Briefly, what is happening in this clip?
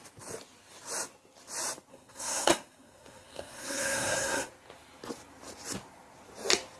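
Shoelace being pulled out through the eyelets of a leather trainer: scattered soft rustles and scrapes.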